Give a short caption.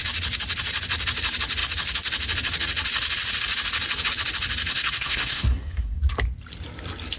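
Toothbrush bristles scrubbing the metal blade of a Swiss Army knife.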